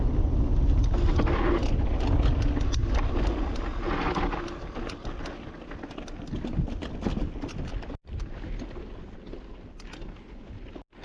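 Mountain bike riding over a loose gravel and stone forest track: the tyres crunch and tick over stones, with frame rattle and a low rumble on the handlebar-mounted mic. The sound drops out briefly twice near the end.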